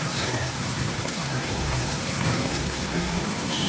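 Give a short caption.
Hot oil sizzling steadily in a kadhai as besan-battered potato slices deep-fry into pakoras.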